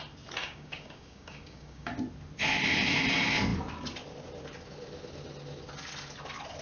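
Bathroom sink tap gushing water for about a second, then shut off abruptly. Before it come small clicks of a toothpaste tube and toothbrush being handled.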